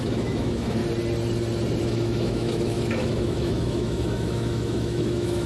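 Hydraulic scrap-metal baler's power unit running with a steady hum, plus one short metallic tick about two and a half seconds in.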